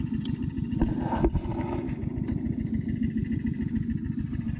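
A small engine running steadily with a fast, even chugging beat, and two sharp knocks about a second in, half a second apart.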